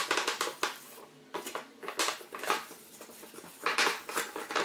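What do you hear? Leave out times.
A cloth rag rubbed by hand over ash wood slats and frame, wiping on an oil finish, in irregular back-and-forth rubbing strokes.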